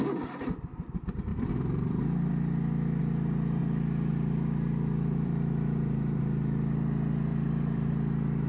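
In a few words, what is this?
lawn tractor engine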